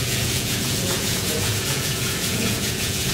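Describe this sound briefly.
Palms of the hands rubbed briskly together, a steady dry rubbing that warms them before they are cupped over the eyes.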